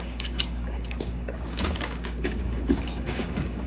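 A scatter of light clicks and taps, a few each second, over a low steady hum.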